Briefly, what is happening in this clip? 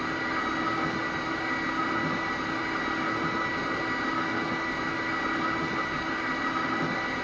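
Shredder motor running with a steady hum.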